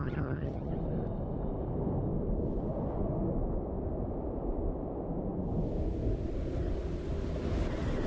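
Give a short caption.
Ocean surf breaking against the rocky base of a sea cliff.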